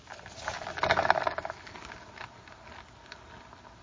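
Round turntable under a wet acrylic pour being spun by hand: a short rattling whirr about a second in, then faint scattered ticks as it keeps turning.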